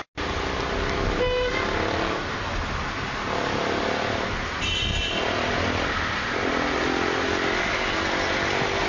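Inside a taxi's cabin in city traffic: steady engine and road rumble, with vehicle horns honking outside, a short toot about one and a half seconds in and a higher-pitched horn about four and a half seconds in.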